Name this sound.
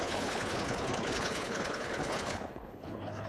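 machine gun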